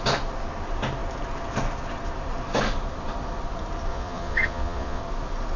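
Steady low hum inside an Amtrak passenger car, with a few sharp clicks and knocks, the loudest about two and a half seconds in, and a brief high tone near the end.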